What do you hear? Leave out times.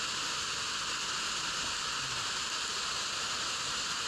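Steady rushing noise of a large underground waterfall pouring down a deep cave shaft, with spray and dripping water around the microphone.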